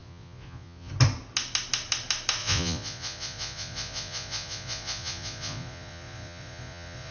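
Gas hob burner being lit: a knock as the knob is turned, then the spark igniter clicking rapidly, about six times a second for about four seconds, until the burner catches and settles into a steady soft hiss of burning gas.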